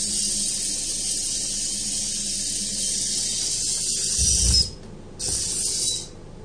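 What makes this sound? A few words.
robot motor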